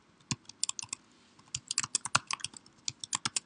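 Keystrokes on a computer keyboard as a short line is typed: a few keys about half a second in, a brief pause, then a quick run of irregular keystrokes.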